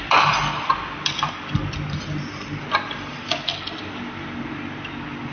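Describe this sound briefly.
Toy YG258-E dump truck handled and moved on a tabletop.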